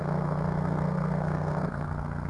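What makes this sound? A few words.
motorcycle engine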